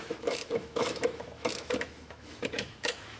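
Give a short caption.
Hand ratchet clicking in rapid back-and-forth strokes as it tightens the air filter housing's mounting bolt.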